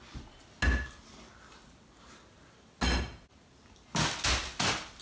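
Five sharp knocks on hard surfaces: one about a second in, a louder one with a short ringing clatter about three seconds in, and a quick run of three near the end.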